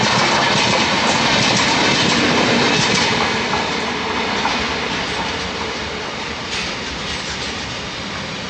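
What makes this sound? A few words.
train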